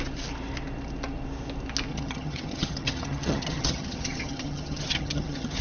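Light, scattered clicks and taps of a bamboo sushi mat and food being handled for rolling, over a faint steady hum.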